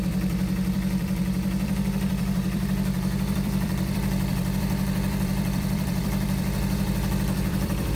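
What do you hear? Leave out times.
Honda CB550's air-cooled inline-four idling steadily through an aftermarket Moto GP Werks exhaust.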